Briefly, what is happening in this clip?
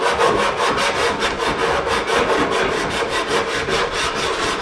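Hand sanding plywood with sandpaper on a wooden sanding block.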